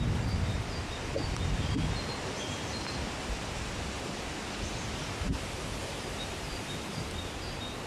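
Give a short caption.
Outdoor garden ambience: a steady hiss with a small bird chirping repeatedly in short high notes.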